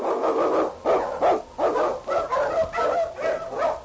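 A team of huskies barking and yelping, several dogs at once with overlapping barks that keep coming without a break.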